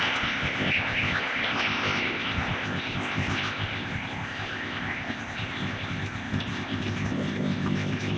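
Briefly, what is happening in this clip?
Wind over a lake: a steady rushing wash of wind and rippling water, with wind rumbling on the microphone.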